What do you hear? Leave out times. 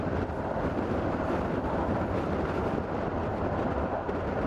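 Passenger train running at speed, heard from an open carriage window: a steady rumble of wheels rolling on the rails mixed with rushing air.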